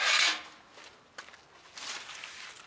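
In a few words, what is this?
metal grill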